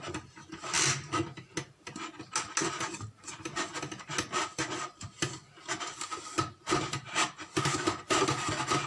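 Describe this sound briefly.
A cloth rubbing and wiping the plastic parts of an electric juicer in uneven scrubbing strokes, with sharp plastic clacks and knocks as the pieces are handled and fitted back together.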